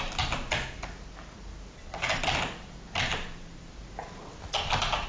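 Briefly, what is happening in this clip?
Typing on a computer keyboard: faint, irregular keystrokes in short runs.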